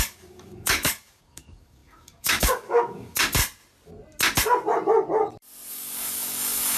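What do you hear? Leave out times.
Nail gun firing into the wooden hooks of a coat rack: a series of sharp single shots, often in quick pairs, with a dog barking between them.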